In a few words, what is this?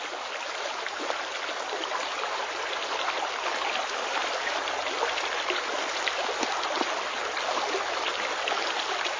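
running water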